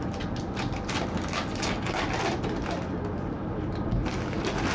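Gloved hands handling and shifting sealed trading-card boxes: a run of light clicks, taps and cardboard rustles, with a thump about four seconds in as a box is set down.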